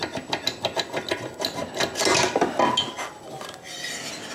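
Light metallic clicking and scraping as the air-cooled cylinder of a Kawasaki KD175 two-stroke single is worked up off its studs by hand, with a louder clatter about two seconds in.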